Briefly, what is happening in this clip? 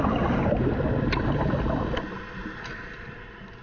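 A scuba diver breathing through a regulator, heard muffled underwater.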